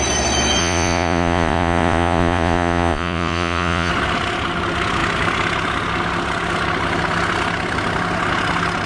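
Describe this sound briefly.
Class 37 diesel locomotive running as it hauls a train of coaches.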